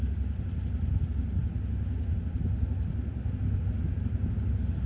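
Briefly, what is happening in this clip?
A consist of four TasRail diesel-electric locomotives hauling an empty ore train, approaching. Their deep, pulsing engine rumble grows steadily louder as they draw near.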